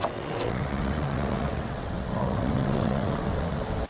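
Steady low background rumble with a thin, faint high whine above it, rising slightly in level in the second half, and a single soft click shortly before it settles in.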